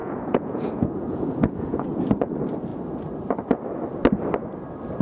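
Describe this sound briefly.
Fireworks display: a rapid, unbroken series of bangs and crackles from bursting shells, over a steady rumble.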